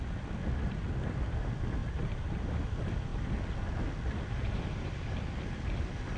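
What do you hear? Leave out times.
Wind buffeting the microphone of a camera on a moving bicycle: a steady low rumble with a hiss above it.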